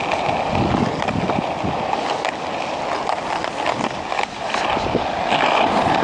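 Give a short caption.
Small plastic cruiser skateboard rolling over pavement.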